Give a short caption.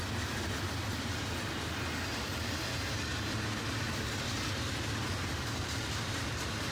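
Double-stack intermodal freight train's container cars rolling past.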